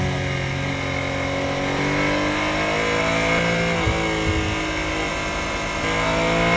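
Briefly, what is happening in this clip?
Porsche 718 Cayman GT4 Clubsport's naturally aspirated flat-six heard from inside the cockpit, revving up hard and dropping in pitch several times, sometimes suddenly, as the car accelerates and slows around the track.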